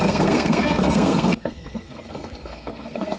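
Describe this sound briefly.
Children's electric ride-on toy car driving over a rough gravel road.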